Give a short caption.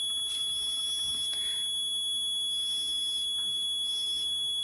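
Electrosurgical unit sounding its steady high-pitched activation tone while its pen burns off a skin mole.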